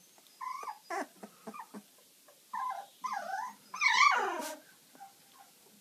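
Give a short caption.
Young yellow Labrador puppies whining in short, high, bending calls.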